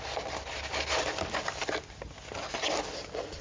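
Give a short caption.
Cotton fabric book cover rustling and sliding as a hardback book is worked into its inner pockets, with scattered soft clicks and a few sharper knocks of the book being handled.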